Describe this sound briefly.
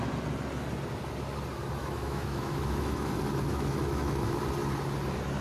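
Outdoor air conditioner and heat pump units running: a steady hum of fans and compressors.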